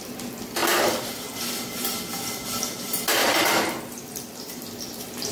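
Metal cooking pots and utensils clattering twice: a clink about half a second in and a louder metal-on-metal clank about three seconds in, each ringing briefly, over a faint steady hiss.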